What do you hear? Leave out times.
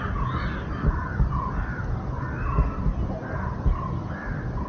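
Birds calling over and over in quick succession, with a steady low rumble underneath.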